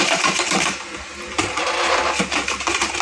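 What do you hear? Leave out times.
Metal wire whisk beating egg and sugar in a plastic bowl.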